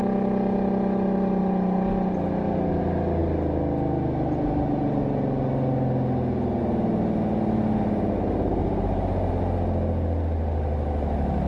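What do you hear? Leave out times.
Detroit Diesel 12V-71 two-stroke V12 in a Kenworth W900A, heard close to its roof-height exhaust stacks.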